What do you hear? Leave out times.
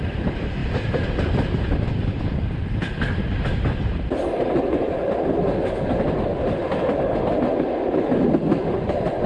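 Passenger train carriage running along the track, heard from an open window alongside it: a steady rumble and rush with wheels clacking over the rail joints.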